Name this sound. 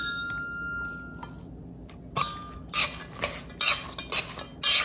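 tongs and bowl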